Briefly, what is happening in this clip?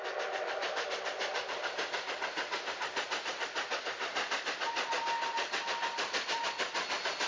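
Narrow-gauge K-36 Mikado steam locomotive 488 working toward the listener with a steady fast chuffing from its exhaust.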